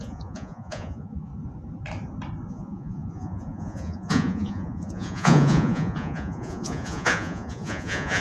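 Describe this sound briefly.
Two dogs playing on gravel: scattered knocks, scrapes and scuffles of paws, the ball and the fence.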